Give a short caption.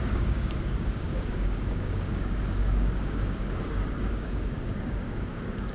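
Waterfront city street ambience: a steady low rumble of traffic and vehicle engines under a constant wash of outdoor noise.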